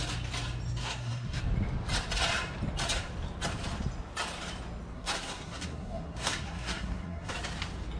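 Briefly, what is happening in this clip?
Hand-tool work in stony soil.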